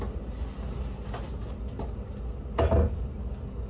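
Items being handled on a kitchen counter: a few light knocks, then one louder thump a little before three seconds in, over a low steady hum.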